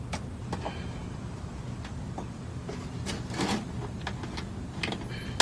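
Scattered light clicks and taps, with a brief rustle a little past the middle and the sharpest click near the end, over a faint low steady hum: a person handling small objects.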